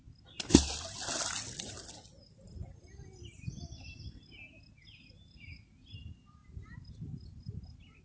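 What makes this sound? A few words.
splash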